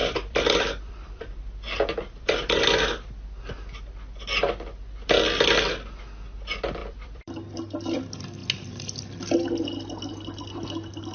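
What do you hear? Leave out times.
A steel food bowl clattering and scraping on a wooden floor as a cat paws at it, in irregular bursts.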